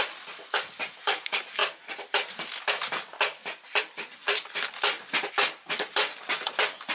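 Dried soybean plants being threshed by hand, the brittle pods cracking and rattling in irregular sharp snaps, several a second.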